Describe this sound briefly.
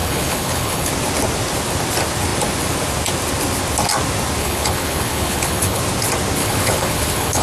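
Hand tap being turned by hand to thread a small hole in a metal antenna connector held in a bench vise.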